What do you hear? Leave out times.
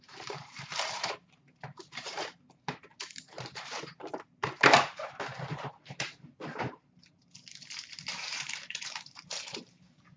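Paper and cardboard rustling and crinkling in irregular bursts with sharp crackles, as a box of Upper Deck SP Authentic hockey cards is unpacked and its packs handled.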